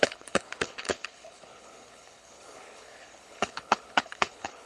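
Two quick runs of sharp clicks or knocks, about six each: one in the first second and one starting about three and a half seconds in.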